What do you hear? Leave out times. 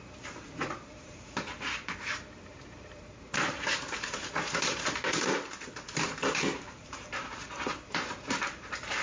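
Cats clawing and biting at a taped cardboard box: irregular bursts of scratching and tapping on the cardboard, bunched into clusters with short quiet gaps between them.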